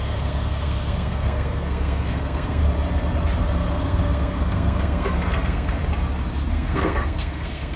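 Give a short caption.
Steady low rumble of street traffic in the background.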